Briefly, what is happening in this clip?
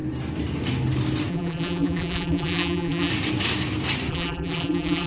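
Wire shopping cart rolling fast along a store aisle.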